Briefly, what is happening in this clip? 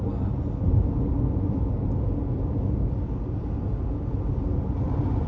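Car cruising at highway speed, heard from inside the cabin: a steady low rumble of road and engine noise.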